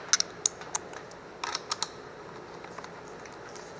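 Irregular light metallic clicks and clinks of hand tools: a socket and ratchet being handled while a bolt is threaded in by hand. The clicks come in a few quick runs, with a faint steady hum underneath.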